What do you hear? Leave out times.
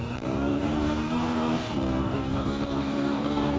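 2003 Suzuki DR-Z400E's single-cylinder four-stroke engine under hard throttle on the move.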